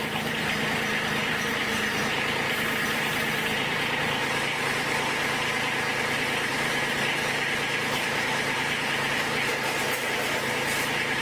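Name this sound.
tractor engine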